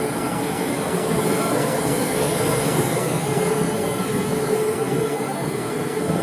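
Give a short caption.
Lastochka (Siemens Desiro RUS) electric multiple unit pulling in alongside the platform.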